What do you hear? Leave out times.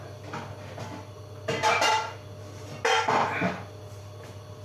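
Dishes and cutlery clinking and clattering in about five separate bursts.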